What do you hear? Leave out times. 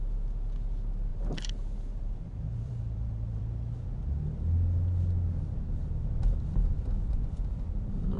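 Car driving in slow city traffic, heard from inside the cabin: a steady low rumble of engine and road noise.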